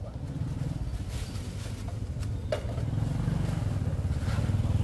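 Small engine running at a low, even beat, growing louder near the end, with one sharp click a little past the middle.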